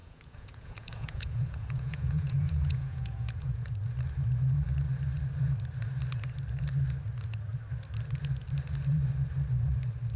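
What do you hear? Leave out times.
Strong wind buffeting the microphone.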